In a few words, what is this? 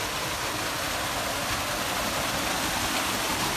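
waterfall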